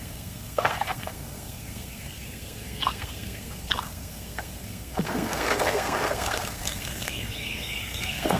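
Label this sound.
water splash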